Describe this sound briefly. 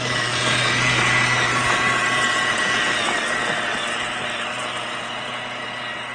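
Scattered clicks and knocks of the RC car being handled.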